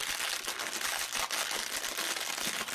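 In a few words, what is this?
plastic bag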